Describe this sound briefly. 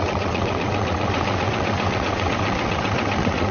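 Hino J08C straight-six diesel engine running with a rhythmic knock.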